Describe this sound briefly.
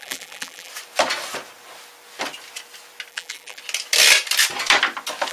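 Corrugated cardboard being folded and handled by hand: scattered rustles and light knocks.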